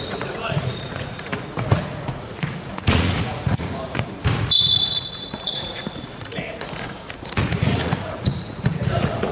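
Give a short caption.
Basketball bouncing and dribbling on a hardwood gym floor in a large echoing hall, with short high sneaker squeaks and players' voices calling out.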